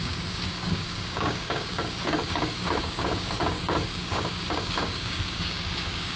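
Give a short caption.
Chicken pieces sizzling as they fry in butter in a non-stick frying pan, stirred and turned with tongs that clack against the pan.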